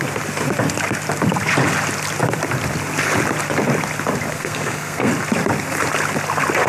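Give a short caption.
Wooden oars rowing a small metal skiff.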